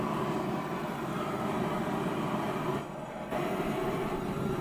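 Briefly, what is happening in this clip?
Su-VGun propane torch firing into lump charcoal to light it: a loud steady roar of the flame jet.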